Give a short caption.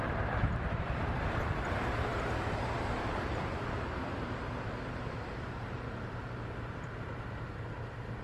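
Rushing wind and road noise from a pickup truck driving, picked up by a camera in the open truck bed.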